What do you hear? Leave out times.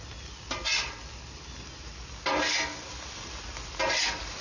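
Metal griddle spatulas scraping and clacking on the flat top's steel surface as chopped steak and vegetables are scooped into a bun, several separate strokes, over a faint steady sizzle of food cooking on the griddle.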